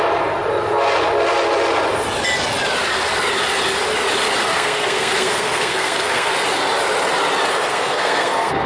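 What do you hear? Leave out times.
Amtrak passenger train led by a GE Genesis diesel locomotive passing close by at speed.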